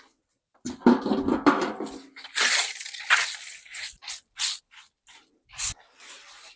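Long-handled broom sweeping litter across a tiled floor in short, repeated strokes about two a second. It begins with a louder scrape with a ringing tone about a second in, which is the loudest sound.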